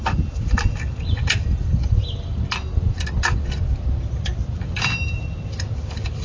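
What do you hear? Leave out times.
Scattered metallic clicks and clinks of drum brake hardware being handled and fitted on a 1995 Ford F150's rear drum brake: return springs, brake shoes and adjuster parts tapping against the backing plate. A steady low rumble runs underneath.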